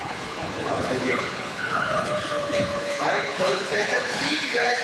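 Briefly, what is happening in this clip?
Electric RC sprint cars with 13.5-turn brushless motors racing on a dirt oval: motor whines rise and fall in pitch as the cars accelerate and slow through the turns, over a steady hiss of tyres on dirt.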